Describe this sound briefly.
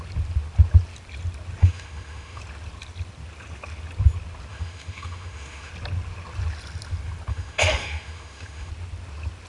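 Water lapping and slapping against a kayak's hull as it is paddled through light chop.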